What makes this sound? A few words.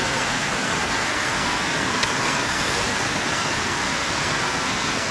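rushing water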